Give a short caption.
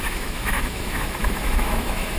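Mountain bike rolling over a rocky dirt singletrack: a steady low rumble of tyres and wind on the microphone.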